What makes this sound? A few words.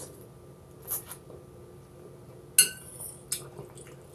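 slurping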